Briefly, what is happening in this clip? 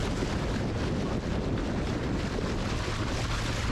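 Steady, loud wind buffeting the microphone over water rushing along the side of a moving boat.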